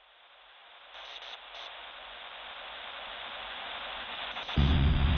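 A static-like hiss fading in and growing steadily louder, with a few short high crackles. About four and a half seconds in, a loud low rumbling drone cuts in abruptly.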